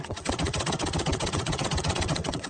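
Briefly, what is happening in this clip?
Antique treadle sewing machine stitching embroidery, a quiet, rapid, even clatter of the needle running steadily.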